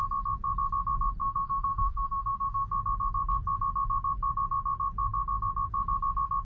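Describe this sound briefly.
Tesla Model 3 Autopilot 'take over immediately' alarm.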